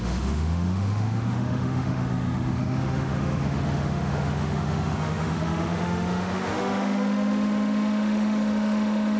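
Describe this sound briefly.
Airboat engine and propeller running loud under way.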